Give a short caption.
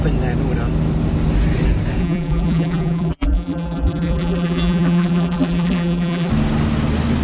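Steady engine drone and road noise of a car driving on wet streets, heard from inside the car.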